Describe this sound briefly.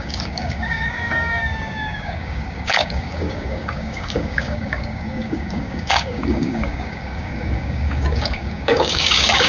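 Cookware being handled.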